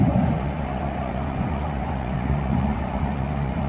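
Narrowboat's Peugeot diesel engine running steadily while the boat cruises under way.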